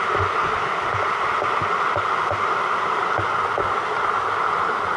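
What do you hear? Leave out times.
Muffled gurgling and bubbling of stream water heard underwater, with scattered knocks.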